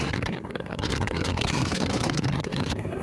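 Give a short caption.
Wind buffeting the microphone while moving along a paved road, gusting louder and softer.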